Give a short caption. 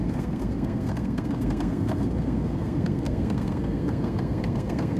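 Cabin noise inside an Airbus A320neo on final approach: a loud, steady rumble of airflow and engines.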